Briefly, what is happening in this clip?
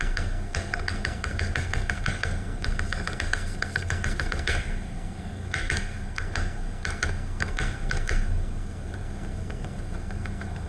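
Spacebar of a Dareu EK87 mechanical keyboard, its stabilizers modded, pressed over and over in quick runs of clacks with short pauses between the runs.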